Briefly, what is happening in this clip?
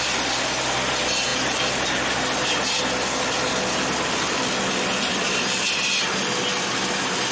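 Tractor-mounted orchard pruner, a vertical bar of spinning circular blades, running steadily and cutting through the branches and leaves of fruit trees, over the tractor's engine.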